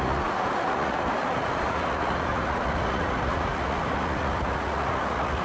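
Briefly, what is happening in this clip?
Steady outdoor background rumble and hiss, with a low rumble that swells and drops away at intervals.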